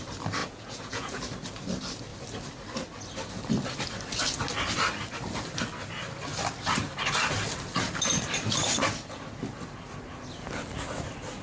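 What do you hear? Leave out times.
A pit bull and a rottweiler play-wrestling.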